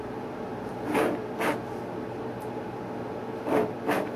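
Ballpoint pen scratching along a plastic ruler on a paper pad, underlining a written heading: four short strokes in two pairs, one pair about a second in and the other near the end.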